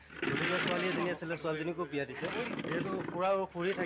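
Men talking, with several voices overlapping for the first couple of seconds.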